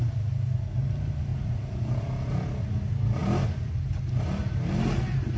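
Side-by-side UTV engine revving up and down in bursts under load as it drives through the creek and climbs a rock ledge, with water splashing from the tyres.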